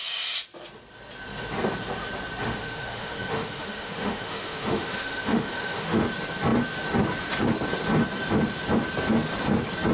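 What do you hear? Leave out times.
Bagnall saddle-tank steam locomotive: a steady hiss of steam.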